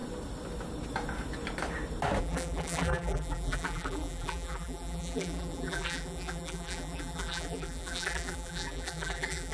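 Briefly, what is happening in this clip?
A metal teaspoon clinking against a ceramic mug, and hot water poured into the mug from an electric kettle. Two sharp knocks.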